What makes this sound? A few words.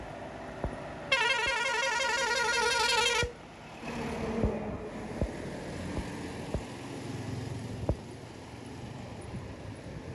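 vehicle horn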